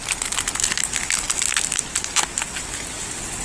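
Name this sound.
leaves rustling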